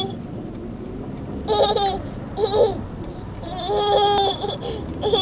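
A toddler laughing in about five short high-pitched bursts, the longest about four seconds in; it is the put-on, fake laughter that the title says he starts with.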